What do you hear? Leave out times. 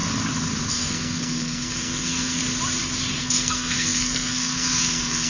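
Steady hissing noise with a faint low hum underneath.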